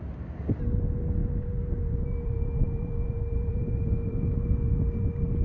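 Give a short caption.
Outdoor ambience: wind buffeting the microphone over a rumble of traffic.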